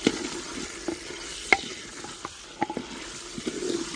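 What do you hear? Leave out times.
Eggplant frying in masala in a clay pot, sizzling, stirred with a wooden spoon that knocks and scrapes against the pot.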